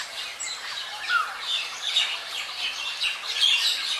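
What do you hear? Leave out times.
Wild birds calling and chirping, heard in several separate stretches that cut off abruptly and restart.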